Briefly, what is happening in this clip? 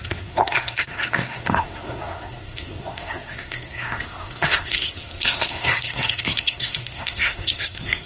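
Cat chewing and biting raw venison: sharp, moist chewing clicks and lip smacks in irregular clusters.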